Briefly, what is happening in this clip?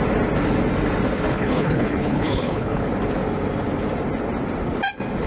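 Van engine and road noise heard from inside the cabin while driving through town traffic, steady throughout.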